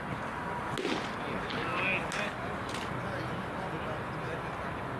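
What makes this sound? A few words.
impact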